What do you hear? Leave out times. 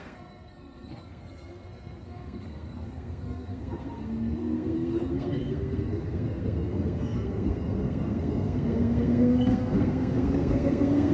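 A 10-car JR Central electric train (313 series 1500 subseries coupled with 211 series 5000 subseries) pulls away from the platform.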